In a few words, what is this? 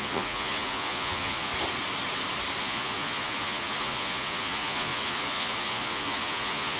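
rain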